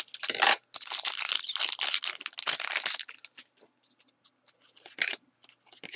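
Scissors cutting open a foil trading-card pack and the foil wrapper crinkling as it is pulled open, for about three and a half seconds. Then a few short clicks and snaps as the stack of cards is handled and flicked through.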